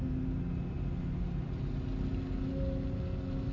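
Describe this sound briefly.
Excavator's diesel engine and hydraulics running steadily under load, heard from inside the cab, while the boom lifts a bucket of wet mud out of the pond and swings it to the bank. The engine hum wavers slightly in pitch as the hydraulics take the load.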